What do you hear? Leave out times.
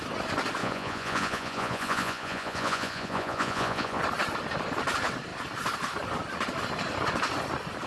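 Bangladesh Railway passenger coaches running at speed, heard from an open coach window: continuous wheel-on-rail rumble with frequent clicks as the wheels pass over rail joints.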